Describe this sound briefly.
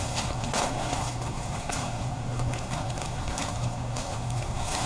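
Intermittent light crinkling and rustling of plastic and paper packing material being handled.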